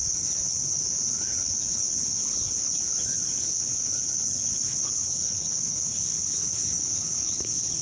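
Insects keep up one steady, unbroken high-pitched drone, with a few faint bird chirps and a low rumble underneath. A single soft click comes near the end.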